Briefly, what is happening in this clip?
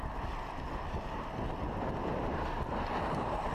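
Wind buffeting the microphone of a chest-mounted action camera on a moving bicycle: a steady rushing noise with a deep rumble, rising and falling slightly in gusts.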